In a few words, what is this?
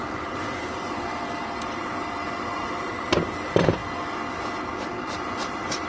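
ratchet wrench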